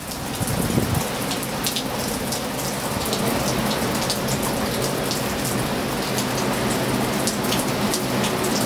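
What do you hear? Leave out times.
Hurricane storm surf and wind: a steady, crackling roar of breaking waves with wind and spray hiss.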